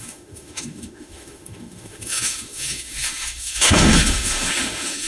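Soft rustling and handling noise from a phone being carried, then one sudden loud thump about three and a half seconds in that trails off into a hiss.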